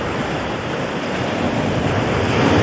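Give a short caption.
Ocean surf breaking and washing ashore.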